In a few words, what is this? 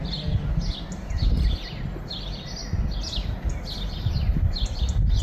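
birds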